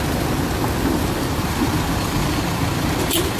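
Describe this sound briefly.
Cars and SUVs driving slowly past at close range, a steady engine and road rumble, with people's voices in the background.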